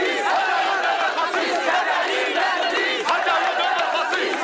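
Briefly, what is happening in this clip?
Large crowd of men shouting together, many voices overlapping at a steady, loud level.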